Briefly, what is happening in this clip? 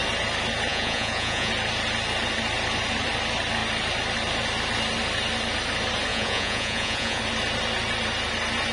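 Band sawmill running steadily, its blade cutting lengthwise through a log of red hardwood.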